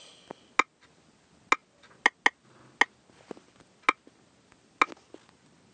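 Irregular sharp clicks of typing on a smartphone's on-screen keyboard, about a dozen taps spaced unevenly, with a brief hiss at the very start.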